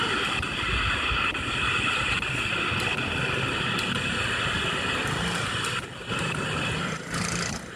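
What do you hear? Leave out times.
Static hiss from a Grundig G2 Reporter portable radio's speaker as it is tuned up through empty FM frequencies. The hiss is steady.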